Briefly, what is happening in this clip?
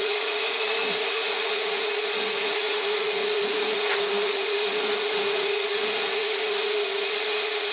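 Numatic George GVE 370-2 wet-and-dry vacuum running steadily with a constant motor whine. Its wet pickup nozzle is sucking spilled water up out of a carpet, with a few brief sharper noises in the latter half.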